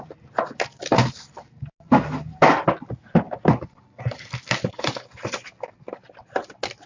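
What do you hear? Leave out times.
Hands handling small cardboard trading-card boxes: irregular rustles, scrapes and light knocks.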